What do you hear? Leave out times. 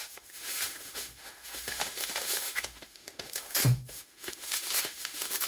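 Paper mailer envelope being torn open and crinkled by hand, with rustling stretches and a lighter's cardboard box being handled. Several sharp clicks or knocks fall among the rustling.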